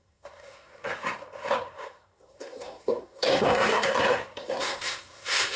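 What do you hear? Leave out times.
Ceramic tile being handled and set on a tiled floor.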